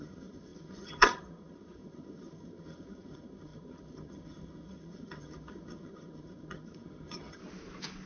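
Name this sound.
screwdriver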